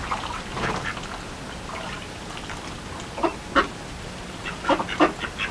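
Mallard drake giving short calls: a couple scattered early on, two about three seconds in, then a quick run of short calls near the end.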